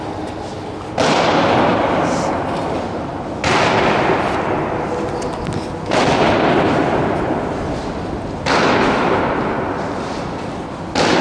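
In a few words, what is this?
boom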